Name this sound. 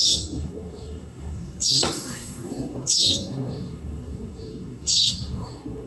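bird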